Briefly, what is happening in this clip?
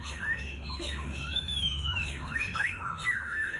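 White-rumped shamas singing in hanging contest cages.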